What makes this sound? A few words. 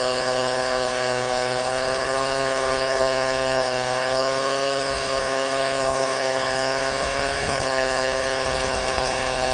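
chainsaw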